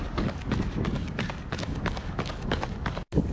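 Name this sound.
footsteps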